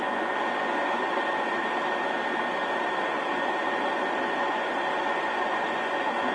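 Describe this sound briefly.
Eclipse 500 very light jet's twin Pratt & Whitney PW610F turbofans running steadily as the jet rolls out and taxis, a constant rushing noise with a thin, steady high whine.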